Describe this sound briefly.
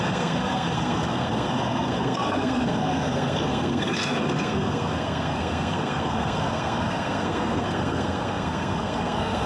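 Diesel freight locomotives running as the train moves off, a low engine hum under wind noise on the microphone, fading slowly as it gets farther away.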